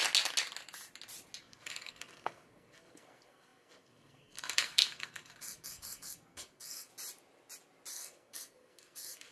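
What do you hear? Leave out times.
Aerosol spray paint can hissing in a series of short bursts.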